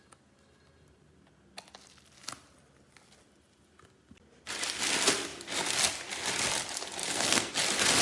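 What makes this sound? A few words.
plastic bag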